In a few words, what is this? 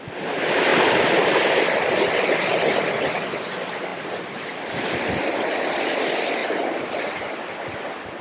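wind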